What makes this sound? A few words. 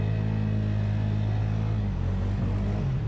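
engine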